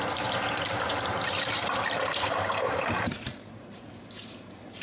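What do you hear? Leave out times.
Kitchen tap water running into the sink over blanched spinach in a stainless-steel mesh colander, rinsing it cool.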